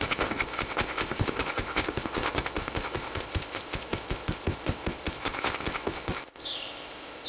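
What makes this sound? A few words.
wood knocking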